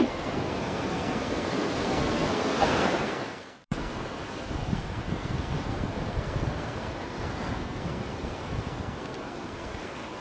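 Sea waves breaking and washing up a shingle beach, the surge swelling to a peak about three seconds in and then fading. After a sudden cut, steady surf breaks against rocks, with wind buffeting the microphone.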